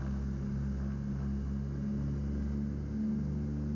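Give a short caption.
A Douglas DC-3's twin Pratt & Whitney radial engines heard from the cockpit through slightly opened side windows, being throttled up on the runway for takeoff. A rough throb rises in pitch.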